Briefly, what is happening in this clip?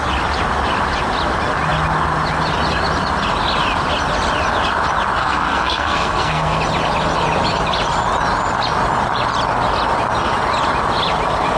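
Many small birds chirping and twittering over a steady outdoor hiss.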